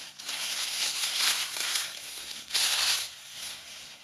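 Thin clear plastic bag crinkling and rustling as hands pull a pair of rubber sandals out of it, in several bursts with the loudest near three seconds in.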